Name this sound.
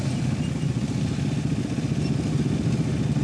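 ATV engine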